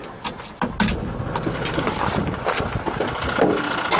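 A 1977 GMC 4x4 truck's engine being cranked over by its starter after a carburetor rebuild: a sharp click about a second in, then steady cranking while the fuel pump refills the carburetor, with another sharp knock near the end.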